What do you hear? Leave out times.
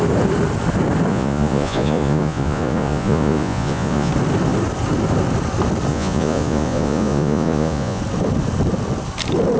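Steady wind rumble on the microphone of a camera carried on a moving bicycle, mixed with tyre and road noise.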